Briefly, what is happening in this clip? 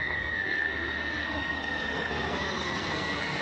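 U.S. Air Force B-52H Stratofortress's eight TF33 turbofan engines on a low flyby: a high whine over a heavy rumble.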